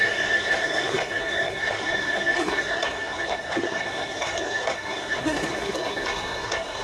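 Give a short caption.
Homemade ring-and-bar magnet motor rig running, its swinging aluminium arm and sprockets turning with a mechanical rattle and irregular clicks over a steady whir.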